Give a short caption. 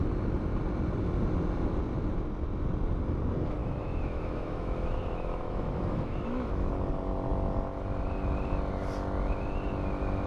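Kawasaki KLX250 motorcycle cruising at about 60 mph. Wind rushes over the microphone, and the single-cylinder engine runs steadily underneath.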